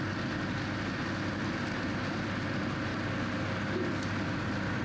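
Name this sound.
tractor engine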